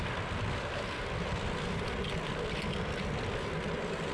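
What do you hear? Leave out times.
Wind rushing over the microphone of a handlebar-mounted camera on a road bike riding along an asphalt road, a steady noise heaviest in the lows.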